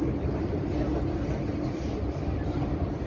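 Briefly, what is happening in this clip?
Interior of an MTR M-Train electric metro train running through a tunnel: a loud, steady rumble of wheels and running gear with a constant drone under it.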